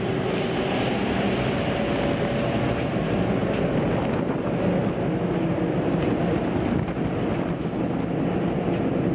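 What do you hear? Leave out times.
Storm-force wind blasting across a ship's open deck and buffeting the microphone, over the rushing of heavy seas: a steady, dense roar.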